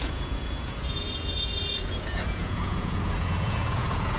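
Street traffic noise, a steady low rumble that grows louder as the shop door opens onto the road, with a brief high-pitched tone about a second in.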